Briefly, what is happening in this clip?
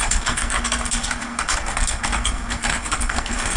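Typing on a computer keyboard: a continuous run of irregular key clicks as a sentence is typed out.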